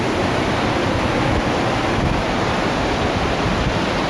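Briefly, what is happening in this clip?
Wind blowing across the camera microphone: a steady rushing noise with irregular low buffeting gusts.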